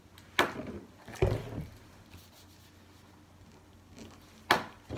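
A few sharp taps and knocks on a wooden tabletop as a pen and paper forms are handled and written on: two about half a second in, two more near the end.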